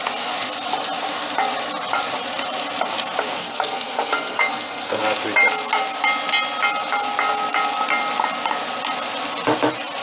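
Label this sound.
frying pan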